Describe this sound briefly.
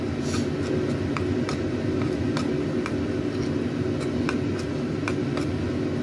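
A metal spoon stirring thick batter in a ceramic bowl, with light clicks now and then as the spoon knocks against the bowl, over a steady low hum.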